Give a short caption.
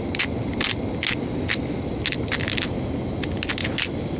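Hand-twisted bottle-top spice grinder grinding seasoning.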